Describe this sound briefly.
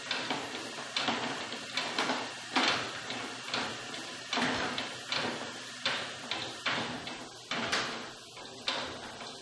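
Sewer inspection camera's push cable being fed by hand into a drain line.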